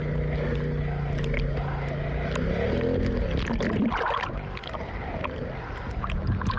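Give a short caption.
Boat engine running steadily.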